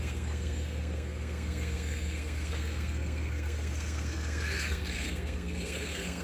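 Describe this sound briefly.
A 1/24-scale slot car running laps on a plastic slot-car track: the whir of its small electric motor and gears with the rasp of its guide and pickup braids in the slot.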